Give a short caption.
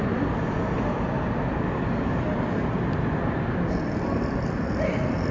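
Steady city ambience: a constant low rumble and hiss with no distinct events.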